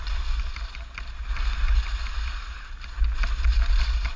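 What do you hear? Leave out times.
Wind buffeting a GoPro's microphone at skiing speed, a low rumble.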